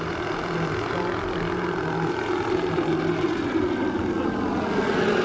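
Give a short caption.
Turbine-powered RC scale model Bell AH-1 Cobra helicopter in flight.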